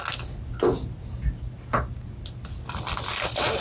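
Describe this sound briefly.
A foil Yu-Gi-Oh booster pack wrapper being crinkled and torn open by hand.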